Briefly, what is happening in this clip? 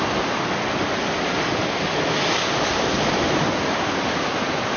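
Sea waves breaking and washing among rocks on the shore.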